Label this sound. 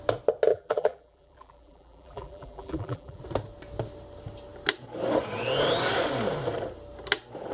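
blender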